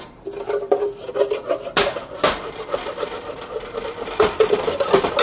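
A wooden spoon scraping and knocking around the inside of a stainless steel saucepan, with a few sharp knocks against the pan, as browned butter is stirred and the brown bits are scraped up from the bottom.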